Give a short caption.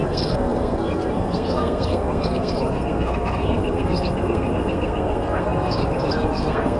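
Outdoor bird calls.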